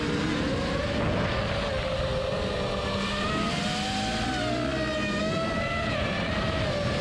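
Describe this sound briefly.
5-inch FPV quadcopter's motors and propellers whining, the pitch rising and falling with throttle, mixed with motocross dirt bike engines revving.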